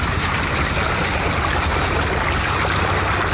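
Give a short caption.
Water rushing and splashing along the hull of a small sailing catamaran under way, a steady wash with a low wind rumble on the microphone.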